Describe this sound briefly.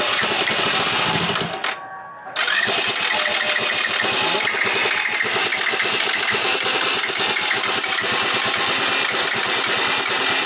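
Mahindra Duro 125cc single-cylinder four-stroke scooter engine running with a horrible, rapid knocking from the cylinder head. The knock comes from the rocker arm, worn and grooved from running without oil, striking the cam as it turns.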